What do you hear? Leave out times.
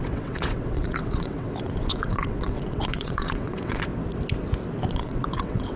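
Close-miked mouth sounds of chewing sticky, chewy Malang Cow marshmallow candy: irregular wet smacks and clicks.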